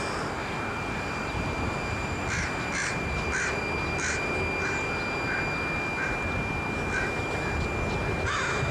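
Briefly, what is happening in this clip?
A bird calling in two bursts of about four short, evenly spaced calls each, over a steady faint high whine.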